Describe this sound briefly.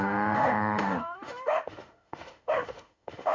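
Cattle mooing.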